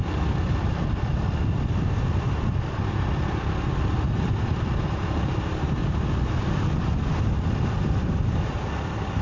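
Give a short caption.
Steady rumble of riding a motorbike: wind buffeting the microphone over the engine and road noise.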